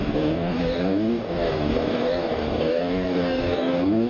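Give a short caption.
Dirt bike engine heard from on the bike, revving up and down over and over as it is ridden. Its pitch climbs in repeated sweeps and drops off sharply several times, over a constant low rumble.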